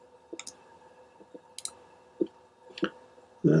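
Computer mouse clicking: a handful of short, separate clicks spread over a few seconds, over a faint steady electrical hum.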